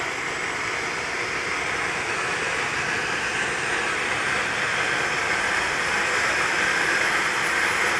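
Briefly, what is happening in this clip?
Eurocopter EC135 twin-turbine helicopter starting up.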